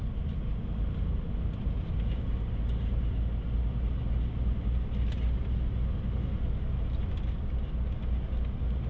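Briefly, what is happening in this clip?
DAF XF truck's diesel engine running steadily on the road, a continuous low rumble with tyre and road noise, and a few brief sharp clicks or ticks scattered through it.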